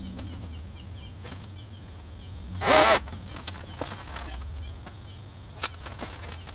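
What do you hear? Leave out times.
Leafy tree branches rustling and snapping as fallen limbs are pulled and handled.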